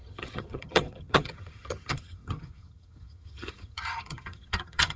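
Clicks, knocks and rattles of a Scania truck cab's bunk fittings being handled by hand: a metal latch and plastic trim under the upper bunk tugged while working out how the bed folds down. There is a short rubbing scrape about four seconds in.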